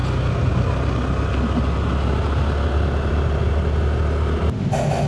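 Motor scooter engine running steadily while being ridden, a low drone under a steady hiss of road noise; the drone cuts off abruptly about four and a half seconds in.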